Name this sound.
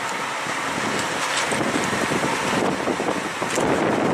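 wind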